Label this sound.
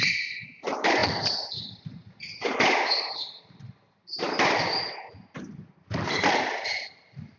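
squash ball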